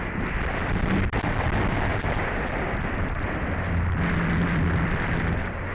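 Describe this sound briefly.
Wind rushing over the onboard camera microphone of a Flyzone Calypso RC plane in flight, with its electric motor and propeller running underneath.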